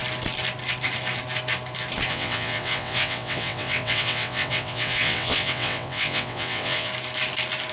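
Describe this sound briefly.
Plastic 3x3 Rubik's Cube being scrambled by hand: its layers are twisted quickly and continuously, a rapid irregular clicking and clattering.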